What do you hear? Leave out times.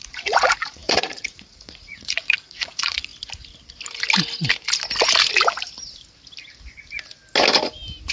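A hand sloshing and splashing in shallow muddy water while pulling bivalves from a mud bank, with scattered sharp clicks and knocks as shells are handled.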